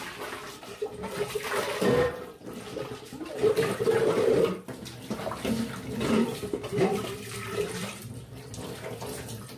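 Tap water running into a sink while an aluminium pot is scoured and rinsed under it, with irregular rubbing and clattering of the pot; a sharp knock about one and a half seconds in is the loudest moment.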